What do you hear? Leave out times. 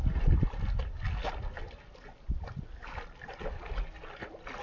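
Lake water splashing and trickling in irregular small splashes.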